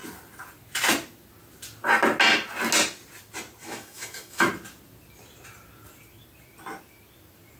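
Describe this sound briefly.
Scattered steel-on-steel clinks and knocks as a square-tube receiver bracket and a steel square are shifted and set against a steel plate on a welding table.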